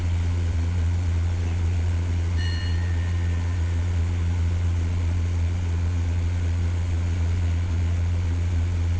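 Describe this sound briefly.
Steady low drone of a stationary passenger train's diesel engines idling while it stands at the station waiting to depart.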